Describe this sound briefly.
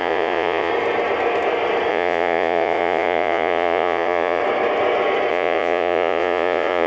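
Long O scale three-rail model freight train rolling by, with a steady rumble and clatter of metal wheels on the track.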